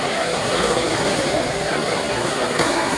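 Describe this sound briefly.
Sea surf washing in and breaking over shoreline rocks.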